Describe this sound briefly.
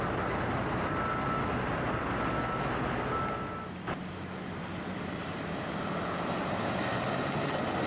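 Semi trucks' diesel engines running as the tractors roll slowly past, heard in three separate takes with abrupt changes at the cuts.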